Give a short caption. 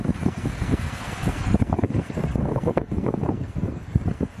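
Wind buffeting the microphone.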